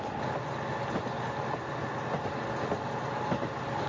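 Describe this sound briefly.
KiHa 40 diesel railcar running along the line, its wheels clicking over rail joints, with the steady drone of the diesel engine and a steady whine.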